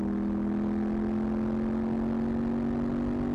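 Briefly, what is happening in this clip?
Suzuki SV650S's 90-degree V-twin running under way at steady cruising revs.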